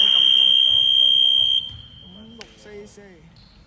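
Basketball game-clock buzzer sounding one long, loud, steady high tone that cuts off about two seconds in, marking the end of the game. Faint voices of players in the hall carry on beneath and after it.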